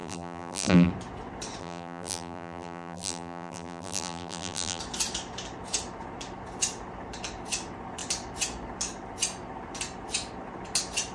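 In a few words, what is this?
blade sharpening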